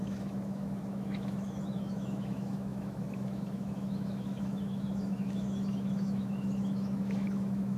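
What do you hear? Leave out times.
Boat motor running steadily with a constant-pitched hum, with a few faint sharp ticks over it.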